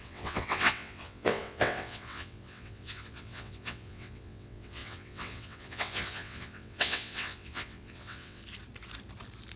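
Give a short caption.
Slime being handled by hand: clear slime pulled from a plastic container and pressed into a slime mix, with sticky crackles and pops and plastic crinkling.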